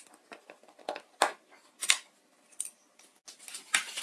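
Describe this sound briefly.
Sharp taps and clicks of tools and plastic flashlight parts being handled.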